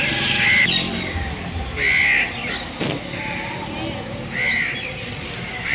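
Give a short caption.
A bird calling repeatedly outdoors.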